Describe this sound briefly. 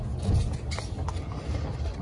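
Pliers squeezing spring hose clamps and rubber coolant hoses being worked off and onto their fittings: scattered light clicks and rubbing.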